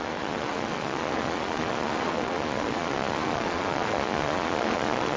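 A steady, loud rushing hiss, even across the whole range with no rhythm or pitch, swelling slightly near the end.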